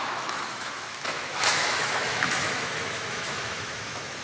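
Racquetball play in an echoing indoor court: a few sharp smacks of racquet and ball off the walls, the loudest a little over one and a half seconds in, over a steady hiss of room noise.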